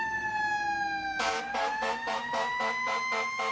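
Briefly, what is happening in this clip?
Siren on a 2010 Spartan Gladiator fire truck responding, rising and falling in long slow wails.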